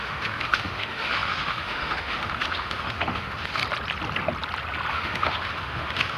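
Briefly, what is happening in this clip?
Small ripples on open water lapping and splashing against the waterline right at the microphone: a steady run of little splashes and ticks with no letting up.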